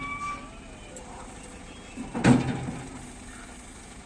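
Steel loading ramp of a lowboy trailer coming down and landing on the ground with a single loud impact about two and a half seconds in, over the steady low rumble of an idling diesel engine.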